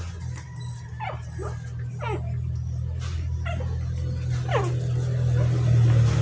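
Shih Tzu puppies whimpering while they jostle to nurse: about six short, high squeals that fall steeply in pitch, spread over a few seconds. Underneath is a steady low hum that grows a little louder near the end.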